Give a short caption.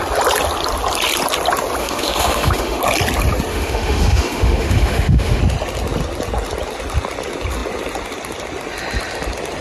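Hot-spring creek water lapping and trickling right at a camera held at the surface.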